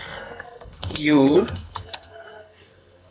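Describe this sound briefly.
A few keystrokes on a computer keyboard, typing a short word.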